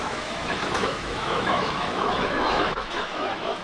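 A metal door latch clacks once at the start, then the loud, continuous rough din of a hog barn room full of pigs, mixed with the barn's ventilation noise.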